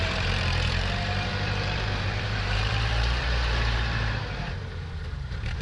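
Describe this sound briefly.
A Kubota tractor's diesel engine and a dump truck's engine running together as the tractor works the dumped soil. The engine note rises and falls several times.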